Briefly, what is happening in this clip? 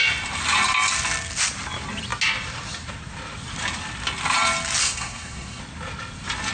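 Rustling and light scraping as a gloved hand pulls shredded leaves and twigs out of a wood chipper's metal discharge chute: scattered short clicks and scrapes, a few louder ones.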